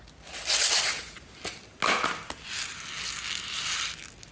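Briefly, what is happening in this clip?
Hands handling small plastic lip balm tubes and a plastic container close to the microphone: scattered clicks and taps.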